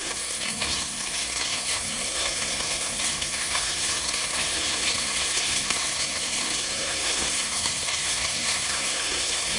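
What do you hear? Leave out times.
Large prawns sizzling in oil with garlic in a non-stick pan as they are browned and turned with kitchen tongs, with a steady frying hiss.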